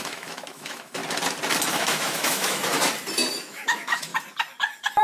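Brown paper bag crinkling and rustling loudly as a kitten scrambles in it, followed by several light separate taps. Near the end there is a brief high-pitched cry.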